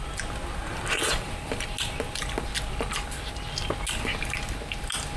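Biting into and chewing a peeled green mango: irregular wet crunches and sharp clicks, the biggest crunch about a second in.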